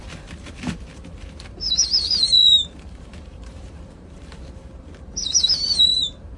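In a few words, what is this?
owl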